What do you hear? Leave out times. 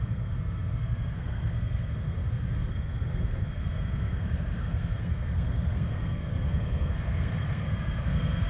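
Pontoon shanty boat's outboard motor running steadily under way, a low rumble with a thin steady whine above it and water noise.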